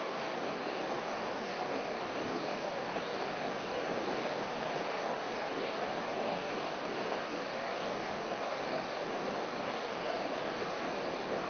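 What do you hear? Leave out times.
Water tumbling over a low rocky cascade into a shallow river, making a steady, even rush.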